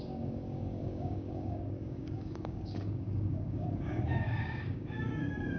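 A rooster crowing about four seconds in: one long call with a short break in the middle, over a steady low hum. A few sharp clicks come shortly before it.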